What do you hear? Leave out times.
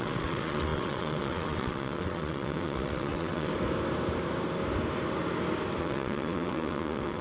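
Motorcycle riding at steady speed on an open road: the engine runs evenly under continuous road and traffic noise.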